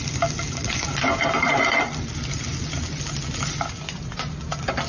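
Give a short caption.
Sliced kielbasa sizzling in a hot skillet, with metal tongs clicking and scraping against the pan as the slices are turned.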